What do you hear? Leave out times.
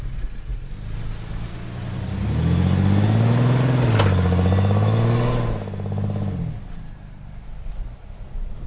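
Engines revving up and down under load as a yellow Jeep Cherokee pulls a stuck pickup and trailer through soft sand on a tow strap.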